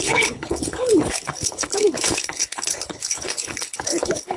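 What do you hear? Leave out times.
Running footsteps on paving slabs, heard as rapid uneven knocks, mixed with bumping and rubbing of the phone's microphone and a few short wordless vocal sounds.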